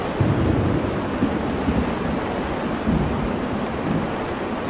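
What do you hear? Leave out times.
Steady, loud hiss of torrential rain and rushing floodwater.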